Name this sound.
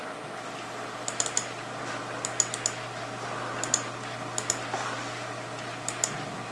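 computer mouse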